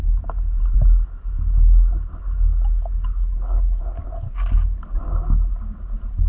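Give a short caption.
Muffled underwater sound picked up through a camera's waterproof housing during a dive: a steady low rumble of water moving against the housing.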